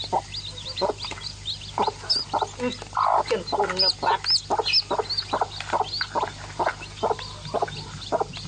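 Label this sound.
chicks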